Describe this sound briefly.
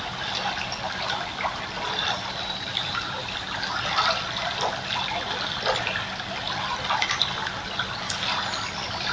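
Water trickling, with many small drips and splashes.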